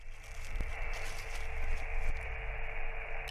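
Amateur radio transceiver's speaker hissing with static, the hiss narrowed to a band like a voice channel, starting suddenly just after the start over a low rumble. Near the end a man's voice comes in.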